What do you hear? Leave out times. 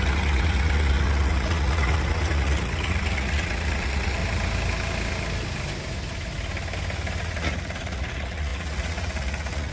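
Sonalika tractor's diesel engine running steadily under load, a deep rumble that swells and eases slowly as the throttle changes.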